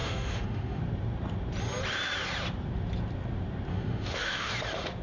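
Cordless drill/driver, its clutch set to the lightest setting, running in three short bursts to drive screws into an RC dirt-bike wheel's bead lock. Each burst is a motor whine that spins up and falls away.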